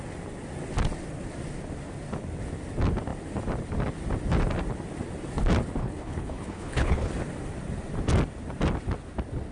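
Gale-force storm wind buffeting the microphone on a ship in heavy seas. It makes a dense low rumble with irregular sharp pops from the gusts, over the wash of breaking waves.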